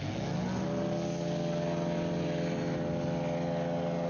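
Engine and propeller of a 60%-scale radio-controlled aerobatic airplane running at high power. It comes up sharply about a quarter second in and then holds a steady pitch as the plane flies low over the field.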